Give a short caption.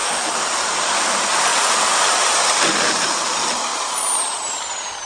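Corded electric drill driving a hole saw through a metal box-section frame.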